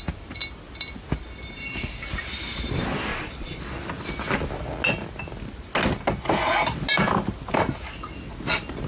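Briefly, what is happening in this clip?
Glass wine bottles being tapped, a run of light, irregular clinks that each ring at a clear pitch.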